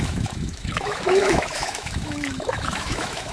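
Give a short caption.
Kayak paddling: paddle blades dipping into the water, with water trickling and dripping off them. Underneath is an uneven low rumble on the microphone.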